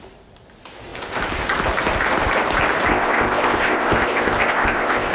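A short hush at the end of a tune, then audience applause breaks out about a second in and keeps going steadily.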